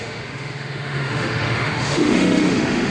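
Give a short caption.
An angle grinder grinding the edge of a steel plate.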